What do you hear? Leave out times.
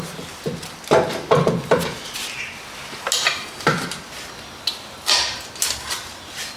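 Irregular metal knocks, clanks and scraping as a screwdriver prises the rubber exhaust hanger off its hook and the unbolted front exhaust pipe is worked loose, about a dozen sharp hits in all.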